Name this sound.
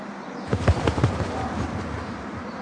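knocks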